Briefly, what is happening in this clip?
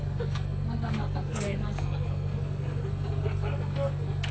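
A tour boat's engine runs with a steady low hum in the dining cabin. There is faint chatter and an occasional small click over it.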